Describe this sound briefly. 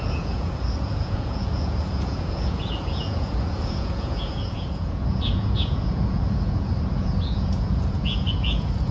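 Insects trilling steadily at a high pitch in park vegetation.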